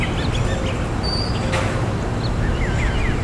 Soundscapes > Urban
Early morning on a coastal island residential street. Birdsong and insects, passing traffic, weed eater, yard work, 7:30AM.